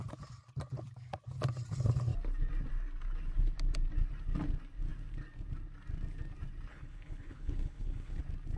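Mountain bike riding along a dirt forest trail: rattles and knocks of the bike over rough ground. About two seconds in, the sound changes abruptly to a steady low rumble of tyres and wind buffeting the microphone.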